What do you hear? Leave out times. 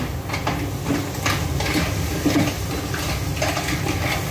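A spatula scraping and clacking against a frying pan as chicken pieces are turned, over a low sizzle of frying.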